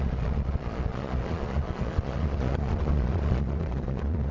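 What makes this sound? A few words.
car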